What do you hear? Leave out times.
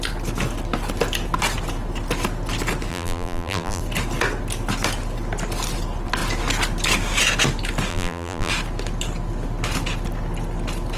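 Eating at close range: chewing, with scattered irregular clicks of wooden chopsticks against plastic takeout containers.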